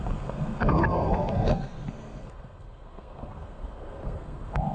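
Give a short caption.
Rushing whitewater of a river in high flood around a kayak, with splashes from paddle strokes and waves, and wind buffeting the camera's microphone.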